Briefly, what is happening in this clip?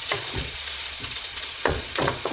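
Pork mince sizzling in a frying pan on a gas burner as a wooden spatula stirs it, a steady hiss broken by several scrapes and knocks of the spatula against the pan.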